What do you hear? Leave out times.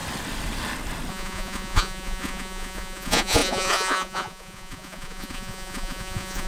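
Thick pepper-fry gravy bubbling and sizzling in a large metal pan.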